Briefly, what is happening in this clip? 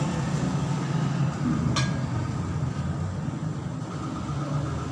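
A motor vehicle engine runs steadily.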